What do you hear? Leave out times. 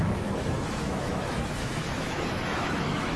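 Steady rushing noise of a flash flood's water, with wind buffeting the phone's microphone and a low rumble underneath.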